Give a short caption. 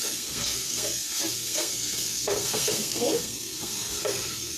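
Onions sizzling steadily as they fry golden brown in a pot, with a spoon scraping and clicking against the pot again and again as they are stirred.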